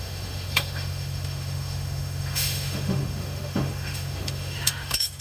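A vehicle engine idling with a steady low hum, under light metallic clicks of spanners and a screwdriver on the engine's rocker arms as the valves are adjusted. A short air hiss comes about two and a half seconds in.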